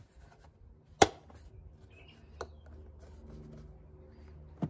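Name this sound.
latch clip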